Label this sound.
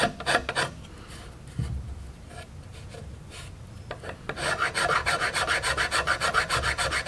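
file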